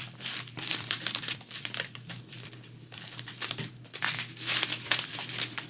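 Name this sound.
plastic bag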